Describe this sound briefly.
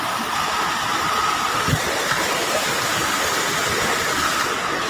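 Steady rush of flowing water from a nearby waterfall or stream.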